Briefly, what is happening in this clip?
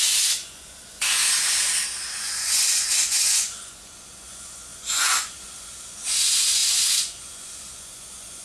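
Compressed-air blow gun blasting air through the ports of a freshly ultrasonic-cleaned Keihin CVK carburetor body.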